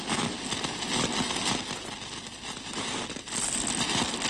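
Battle noise: dense crackling with many small sharp pops over a steady rushing noise, swelling again near the end.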